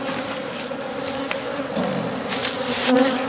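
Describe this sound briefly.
Honeybees from a swarm newly settled in a hive, buzzing in a steady hum as the hive is opened and its frames lifted.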